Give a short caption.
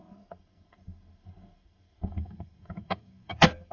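Shotgun shots from the gun carrying the camera.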